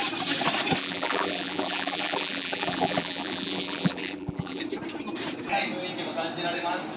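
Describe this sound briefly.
Washing up at a small stainless-steel kitchen sink.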